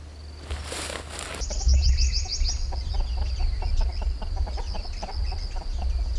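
Free-range chickens: a burst of wing-flapping about half a second in, then a quick run of high chirps, over a steady high drone of insects.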